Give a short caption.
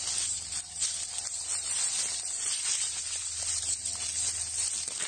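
Footsteps crunching on dry leaf litter and brushing through undergrowth, heard as scattered crackles over a steady high hiss and a low hum.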